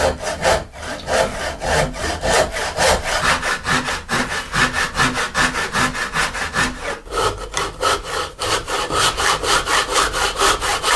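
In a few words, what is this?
hand saw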